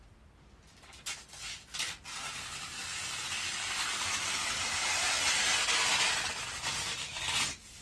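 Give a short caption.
Utility knife slicing through shoji paper in one long cut.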